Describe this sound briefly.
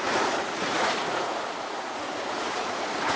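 Sea surf washing and breaking against rocks.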